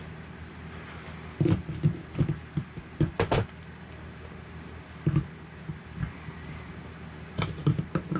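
Light knocks and thuds of 1/8-scale RC car wheels and parts being handled and set down on a workbench. They come in short clusters about one and a half, three, five and seven and a half seconds in.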